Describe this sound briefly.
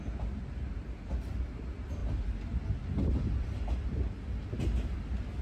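Steady low drone of a diesel railcar's engine and running gear heard inside the car.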